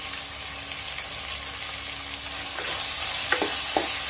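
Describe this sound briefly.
Onions, lamb and tomatoes sizzling as they fry in an open pressure cooker, with a wooden spoon stirring and knocking against the pan.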